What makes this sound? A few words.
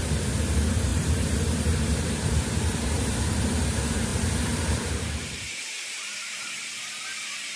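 furnace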